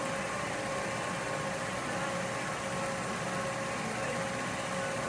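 Film projector running: a steady mechanical whir with a faint constant hum.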